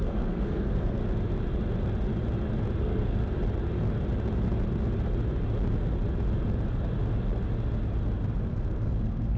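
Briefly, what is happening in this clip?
Cabin noise of a 2003 Saab 9-5 Aero on the move: a steady low road and engine rumble from its turbocharged four-cylinder.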